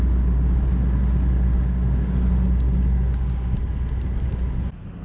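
Boat motor running steadily with a low, even hum, under a hiss of wind and water. The sound cuts off suddenly near the end.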